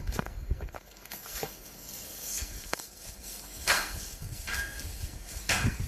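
Rustling, knocks and scuffs as a baby monkey paws at vegetables and a wicker basket, with short sharp rustles about three and a half and five and a half seconds in.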